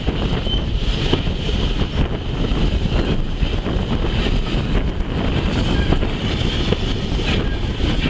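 Wind buffeting the microphone from the open window of a moving train carriage, over the steady rumble of the carriage running along the track. A faint high steady tone sits above the rumble.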